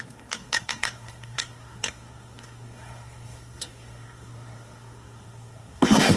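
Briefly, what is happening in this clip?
Handling noise from a cordless angle grinder and a metal knife blade: a run of sharp clicks.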